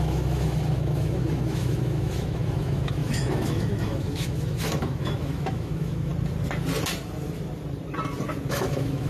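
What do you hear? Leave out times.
Short metallic taps, knocks and clinks of a hammer and hand tools on a Honda Click 125 scooter's rear hub and brake parts, over a steady low hum.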